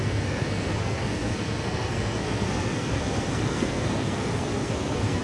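Steady, even rushing noise of surf and wind.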